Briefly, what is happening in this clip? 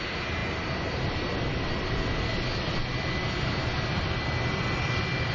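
Jet engines of a Boeing 757-300 airliner running at taxi power.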